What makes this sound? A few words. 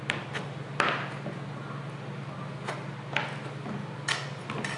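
dough scraper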